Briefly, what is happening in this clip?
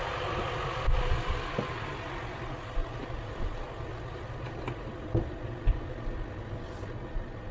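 Kitchen tap running into a stainless-steel sink, filling it with dish water.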